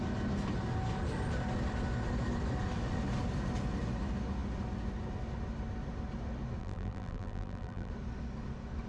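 Diesel-electric locomotive running light on the loop line close by, its engine running with a steady low hum. It fades slightly as the locomotive moves away.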